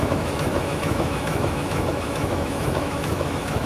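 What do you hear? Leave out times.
High-speed corrugated-board flexo printer slotter and rotary die-cutter running at production speed, feeding and processing sheets. It makes a steady machine din with a constant hum and a fast, regular clatter.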